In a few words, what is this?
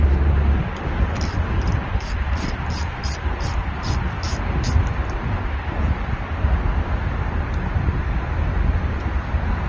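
ratchet wrench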